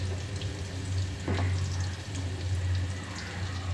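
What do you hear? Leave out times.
Batter-coated mushroom pieces deep-frying in hot oil: a steady sizzle full of small crackling pops, with a metal spatula stirring through the pan now and then.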